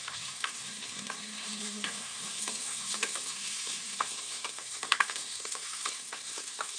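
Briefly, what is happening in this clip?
Beaten eggs frying in olive oil in a nonstick pan, with a steady sizzle. Many short sharp scrapes and taps come from a wooden spatula on the pan as the eggs are broken up and scrambled.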